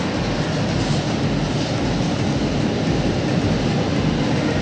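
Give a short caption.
Steady rumbling noise of a running train, slowly growing a little louder.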